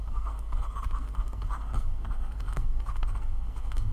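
Stylus writing on a tablet screen: a run of light, irregular taps and short scratches as numbers and symbols are written, over a steady low hum.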